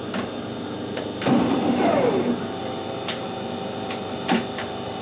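Metal lathe being shifted to a slower spindle speed: several clunks and knocks from the headstock speed-change levers, and a loud knock about one and a half seconds in with a tone falling in pitch. After that the lathe's drive settles into a steady hum.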